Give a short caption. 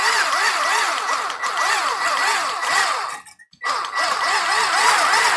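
Cordless stick blender with a whisk attachment running in a glass jug of liquid coffee and gelatin, whisking it to dissolve the gelatin.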